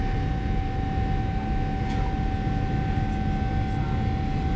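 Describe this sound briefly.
GE90-115B turbofan of a Boeing 777-300ER heard from the cabin at climb power just after takeoff: a loud, steady rumble with steady whining tones from the engine over it.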